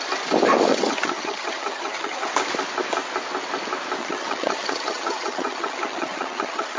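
Vintage tractor engines idling with a steady, even beat, one briefly louder about half a second in.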